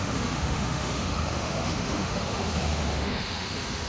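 Water rushing over a small concrete check dam's spillway and down a rocky stream bed: a steady, even rushing noise with a low rumble underneath.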